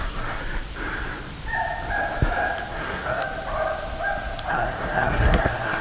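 Several hunting dogs baying, short calls following one another without a break and overlapping, as hounds give tongue while driving wild boar. The calls start faintly and become a steady run from about one and a half seconds in, with a few low knocks among them.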